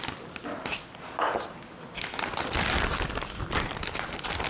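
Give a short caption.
Thin plastic crinkling and rustling in irregular bursts as disposable plastic food-prep gloves and a zip-top plastic bag are handled.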